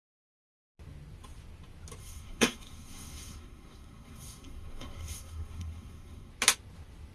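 Plastic back cover of an HP Pavilion all-in-one computer being handled and fitted, with two sharp plastic clicks about four seconds apart over faint handling noise. It begins with about a second of dead silence.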